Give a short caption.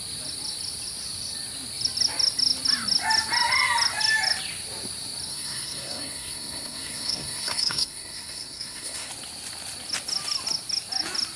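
Insects droning steadily.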